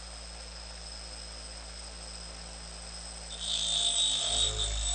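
Bench grinder motor running with a steady hum; about three and a half seconds in, a small metal part held in locking pliers is pressed against the grinding wheel, adding a loud, harsh grinding hiss as it throws sparks.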